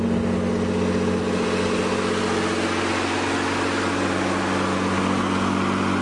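The 3-litre V6 of a 1986 Nissan 4x4 pickup idling steadily with the hood open, freshly started after sitting unused for months.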